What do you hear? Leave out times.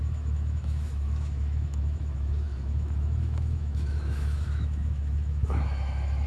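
Steady low rumble throughout.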